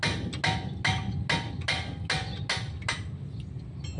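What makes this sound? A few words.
wrench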